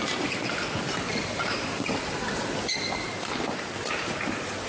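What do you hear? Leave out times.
Badminton rally.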